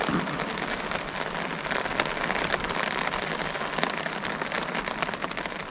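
Steady rain falling, a constant hiss made up of many small drop ticks.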